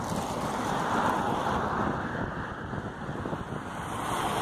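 Wind buffeting the microphone, a steady rushing noise, with road traffic noise underneath.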